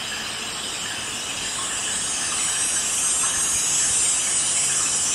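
Steady outdoor background noise: an even, high-pitched hiss or buzz that grows louder about halfway through.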